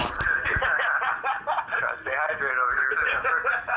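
Men's voices talking over a smartphone's speaker on a live phone call, thin and tinny with the lows and highs cut off.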